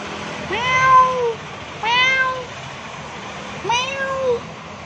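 White long-haired cat meowing three times, about a second and a half apart, each meow rising and then falling in pitch.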